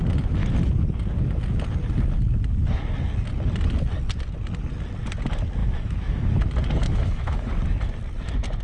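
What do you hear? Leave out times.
Wind noise on an action camera's microphone during a fast mountain-bike descent on a Transition Patrol, with the tyres running over dry dirt and the bike clattering over bumps in many short knocks.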